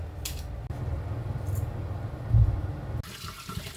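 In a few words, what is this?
water tap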